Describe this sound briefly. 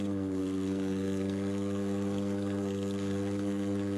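Freshly rebuilt 2.0 litre Ford Pinto OHC four-cylinder engine (1991 202 block) running steadily on its first test run.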